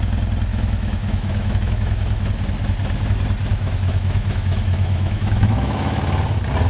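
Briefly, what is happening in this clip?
Honda CBR1000F's inline-four engine running at a steady idle.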